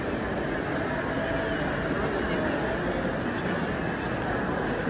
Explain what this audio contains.
Soundscapes > Indoors
Walla people Dutch intern shopping mall Hoog Catharijne 2 2026-01 HZA
iPhone 6 stereo recording of walla of Dutch crowd in a large shopping mall (Hoog Catharijne) in Utrecht, the Netherlands.